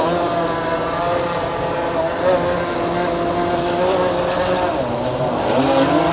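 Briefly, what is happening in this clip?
Heng Long Atlantic Yacht RC boat running at speed on its twin electric motors and propellers: a steady motor whine that rises and falls in pitch several times as the boat speeds and turns.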